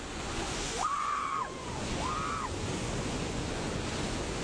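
Sea waves washing, heard as a steady rush with wind buffeting the microphone; two short high-pitched cries come about a second and two seconds in.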